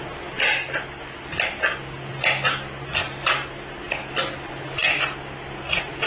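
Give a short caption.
Kitchen knife chopping watermelon rind into small cubes on a wooden cutting board.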